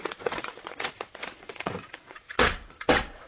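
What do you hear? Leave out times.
Polyethylene vapor-barrier sheeting crinkling as it is folded and pressed flat, with sharp hammer-stapler strikes driving staples to hold it.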